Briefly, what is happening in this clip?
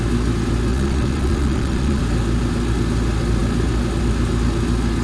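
Trane 4-ton central air conditioner condensing unit running steadily: a compressor hum under the whoosh of the condenser fan blowing out hot air.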